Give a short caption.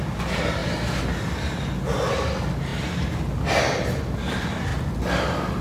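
Men breathing hard after exercise.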